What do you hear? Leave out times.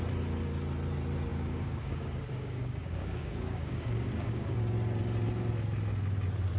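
Honda Talon 1000R side-by-side's parallel-twin engine running under load on a dirt trail, heard from the driver's seat, its pitch rising and falling with the throttle.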